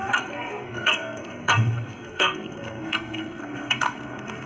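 Hand mixing a thick curd, flour and spice marinade in a steel bowl, with a sharp clink on the bowl about every three-quarters of a second as the hand and wrist knock against it.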